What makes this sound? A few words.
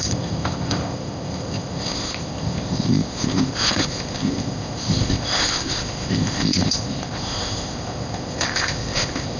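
clicker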